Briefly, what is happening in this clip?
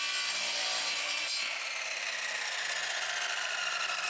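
Sliding compound miter saw spinning up with a rising whine and cutting through a PVC pipe cap.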